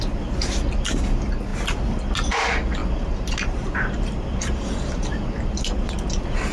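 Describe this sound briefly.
Chewing and mouth sounds of a person eating rice by hand, with scattered small clicks and smacks.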